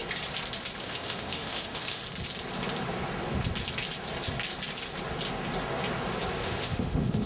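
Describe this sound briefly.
Heavy hurricane rain and wind, a loud steady rushing that swells and eases in gusts.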